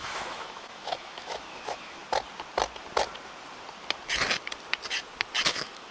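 Knife spine scraped along a ferro rod to shave it and throw sparks onto tinder for lighting a fire. It comes as a series of short scrapes, with two longer, louder rasps about four and a half and five and a half seconds in.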